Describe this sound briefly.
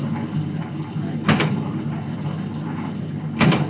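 Automatic fried dough twist machine running with a steady low motor hum.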